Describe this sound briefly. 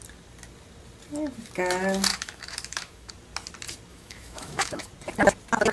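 Light clicks and crinkles of a clear plastic sheet of mini glue dots being handled and picked at with metal tweezers. The clicks are scattered.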